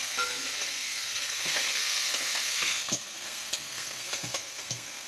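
Onion, green chilli and ginger-garlic paste sizzling in hot oil in a metal kadai, stirred with a metal spatula that clicks and scrapes against the pan. The sizzle eases a little about three seconds in.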